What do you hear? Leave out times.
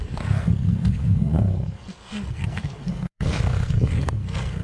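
Lions growling low and rumbling while feeding on a nyala carcass.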